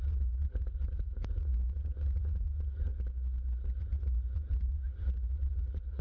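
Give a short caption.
Mountain bike riding fast over a dirt and gravel track, heard through a handlebar-mounted GoPro: a loud, steady low rumble from the tyres and from the bike shaking the camera mount, with scattered clicks and rattles over bumps.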